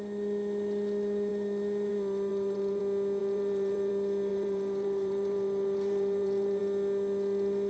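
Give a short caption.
Electric motor and pusher propeller of a Multiplex EasyStar model plane running steadily in flight.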